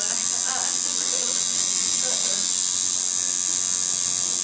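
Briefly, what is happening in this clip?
Coil tattoo machine buzzing steadily as it runs needles into the skin, a constant high-pitched electric buzz.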